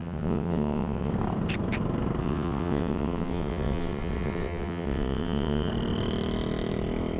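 Yamaha NMAX 155 scooter's single-cylinder engine pulling away from a stop and running along a city street, with steady road noise and other motorcycles around. Two brief sharp high sounds come about one and a half seconds in.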